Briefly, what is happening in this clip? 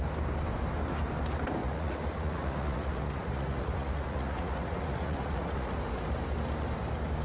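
Steady chorus of night insects chirring over a low, steady rumble from a distant idling diesel locomotive.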